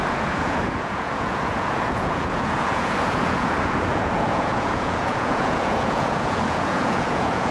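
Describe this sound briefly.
Road traffic on a busy city street: a steady rush of passing cars and trucks.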